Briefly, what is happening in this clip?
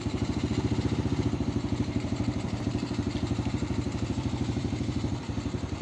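Small single-cylinder engine of a 70cc step-through motorcycle idling steadily with the throttle untouched.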